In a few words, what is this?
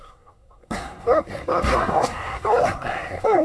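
dog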